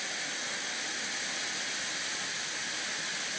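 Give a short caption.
Ground firework fountain spraying a tall column of sparks, giving a steady, loud hiss that holds at an even level throughout.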